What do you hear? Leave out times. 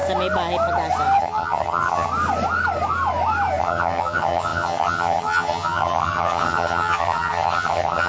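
Two fire truck sirens sounding together without a break.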